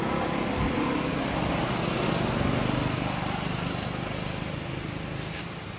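A motor vehicle passing: a low engine hum that swells to its loudest about two and a half seconds in, then fades.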